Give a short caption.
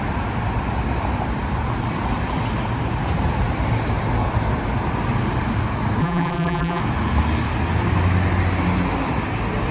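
Steady road traffic noise around a street-median tram stop.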